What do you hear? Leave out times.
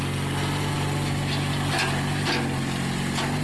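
New Holland L250 mini skid steer's 18 hp Onan Performer twin-cylinder gas engine running steadily under throttle as the loader drives and works its bucket.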